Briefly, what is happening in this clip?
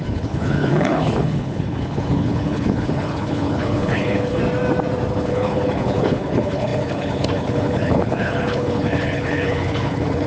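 Plymouth Barracuda drag car's engine running at the strip.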